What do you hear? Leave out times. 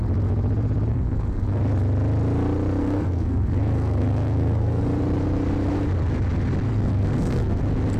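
Honda Transalp twin-cylinder motorcycle engine running under way, with a steady low rumble.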